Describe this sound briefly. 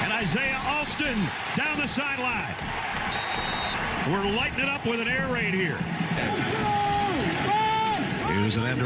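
Football game TV broadcast playing quietly: male commentators talking over a background haze of stadium crowd noise.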